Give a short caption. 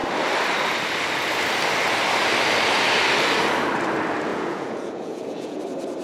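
A vehicle passing on a wet road.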